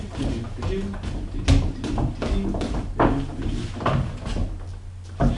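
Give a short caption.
Shoes stepping and shuffling on a hardwood floor as two people dance around each other, giving scattered soft knocks, with quiet talk in between over a low steady hum.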